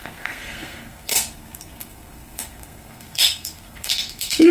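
A cooked crab leg's shell is cracked apart by hand. Single sharp cracks come spread out, then a quick run of crunching cracks near the end, followed by a short strained grunt of effort.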